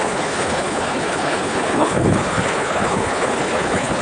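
Steady, loud rushing noise with no distinct events, and a brief low rumble about two seconds in.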